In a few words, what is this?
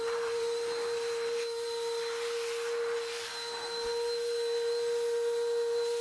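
vacuum motor blower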